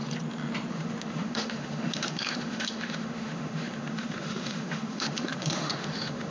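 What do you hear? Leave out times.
Scattered sharp plastic clicks and small rattles as the ignition coil pack connectors are unclipped and pulled off by hand, over a steady low hum.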